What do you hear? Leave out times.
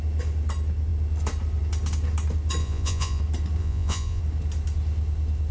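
Train running, a loud steady low rumble.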